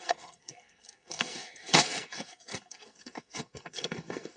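Irregular clicks, knocks and rustling of things being handled, loudest about two seconds in.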